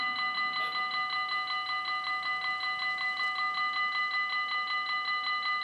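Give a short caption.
Level-crossing warning bells ringing with a loud, rapid pulsing ring while the barriers lower to warn of an approaching train.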